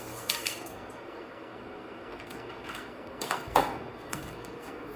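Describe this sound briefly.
Metal spoons clinking and scraping against stainless-steel plates, pots and a colander as food is served, in scattered light knocks.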